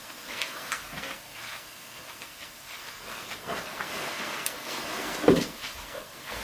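A front door being handled and opened, with handle and latch clicks and one loud knock of the door about five seconds in. A low hum comes in near the end.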